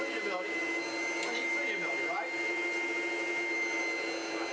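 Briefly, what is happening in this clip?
Rainbow canister vacuum cleaner running steadily, a constant motor hum with a high whine, pulling air through a clean filter bag with plenty of suction and airflow.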